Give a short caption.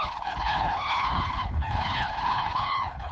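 A large flock of common cranes calling in flight overhead: a dense, unbroken chorus of many overlapping calls, over a low rumble.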